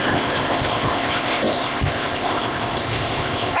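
A small creek trickling and rushing steadily over rocks, with a few faint bird chirps above it. A child's voice comes in just at the end.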